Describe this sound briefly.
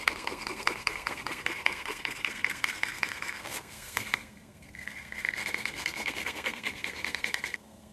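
Wooden edge slicker rubbed quickly back and forth along a leather edge, a scratchy rubbing in rapid strokes: hand-burnishing the freshly dyed edge.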